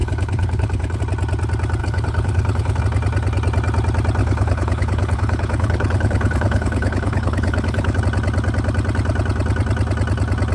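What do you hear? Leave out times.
Diesel engine of a two-wheel walking tractor idling steadily with a fast, even chug.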